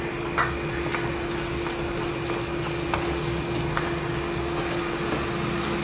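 Onion-tomato masala sizzling in oil in a pan, with a few light clicks of the spoon against the pan as the salt is stirred in, over a steady low hum.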